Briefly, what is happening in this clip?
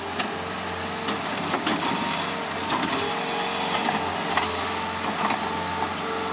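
Caterpillar skid steer's diesel engine running steadily under load as it scrapes soil with its bucket. A dog barks and whines at intervals.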